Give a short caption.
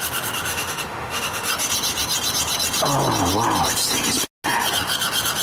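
Knife blade being stroked rapidly back and forth across a coarse handheld sharpening stone (under 250 grit), a steady scraping rub, while the edge bevel is being set.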